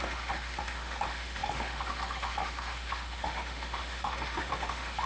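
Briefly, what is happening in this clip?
Milkfish frying in hot oil in a pan covered with a glass lid: a steady sizzle with frequent spitting crackles and pops.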